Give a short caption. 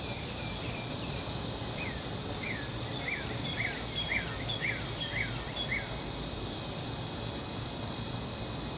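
Steady high-pitched drone of an outdoor insect chorus.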